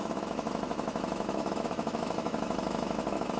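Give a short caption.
Derbi 168 cc twin-cylinder motorcycle engine running steadily, with a rapid, even beat of firing pulses.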